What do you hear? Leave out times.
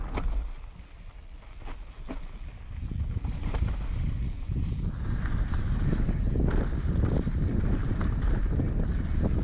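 Wind buffeting the microphone of a camera on a downhill mountain bike, mixed with the bike rattling and its tyres running over a rough dirt trail.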